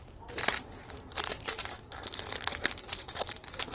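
A small clear plastic bag of diamond painting drills crinkling in irregular crackles as it is picked up and handled.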